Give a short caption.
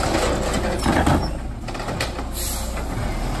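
Mack garbage truck's diesel engine running, with several short, sharp air-brake hisses as it creeps along and stops.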